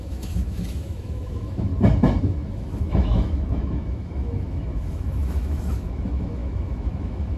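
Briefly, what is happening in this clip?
Sanyo Electric Railway electric train running, heard from inside the front cab: a steady low rumble of the running gear.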